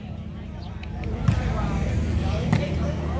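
A volleyball struck by hand twice during a rally: two sharp smacks, about a second and a half and nearly three seconds in, over faint crowd chatter and a low steady rumble.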